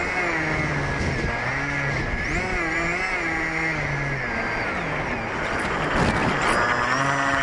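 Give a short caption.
A motor running, its pitch rising and falling over and over, over a steady hiss.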